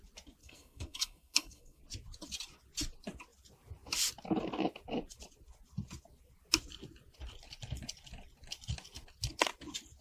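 Old crumbled foot pads being picked and scraped off a mixer's metal base panel with a small pointed tool: scattered faint clicks and short scratchy scrapes, the loudest about four seconds in. Near the end a hand brushes the crumbs across the panel.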